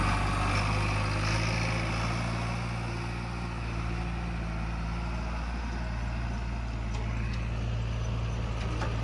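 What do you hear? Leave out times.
Diesel engines of a JCB 3DX backhoe loader and a John Deere tractor running as the two machines drive slowly past. The engine note is steady, and its pitch shifts a few times as they move off.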